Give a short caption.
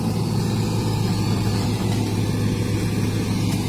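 Hitachi hydraulic excavator's diesel engine running with a steady low hum as the machine crawls on its tracks and works its boom and bucket.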